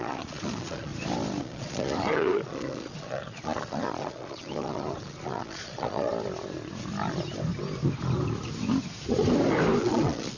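Lions growling over a kill in irregular outbursts, loudest about two seconds in and again about nine seconds in.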